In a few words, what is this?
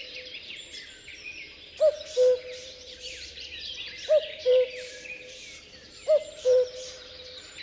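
birds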